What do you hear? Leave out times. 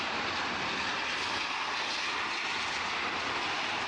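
Several BAE Hawk T.1 jet trainers running their Rolls-Royce Adour turbofans at high power on the runway, lined up for a formation take-off: a loud, steady jet noise.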